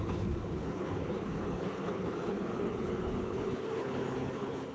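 Steady engine and road noise heard from inside a moving car: a low engine hum over tyre rumble.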